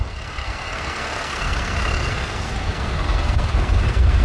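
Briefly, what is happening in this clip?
Boeing 767-300 freighter's jet engines on final approach, a deep rumble growing steadily louder as the aircraft comes in to land.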